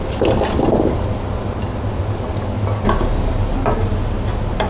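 Frozen koftas going into thick masala gravy in a cooking pot, with a few light clicks and scrapes of a spoon against the pot, a cluster in the first second and single clicks later on, over a steady low hum.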